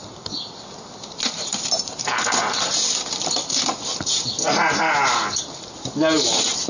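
A single sharp knock about one and a half seconds in, then people's voices in short stretches, ending in laughter.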